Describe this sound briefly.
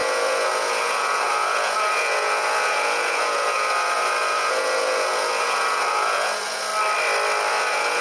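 Small electric motors of a G-scale model sawmill whirring steadily as the motorized carriage carries a log toward the saw blade.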